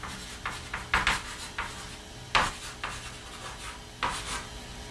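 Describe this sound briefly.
Chalk writing on a chalkboard.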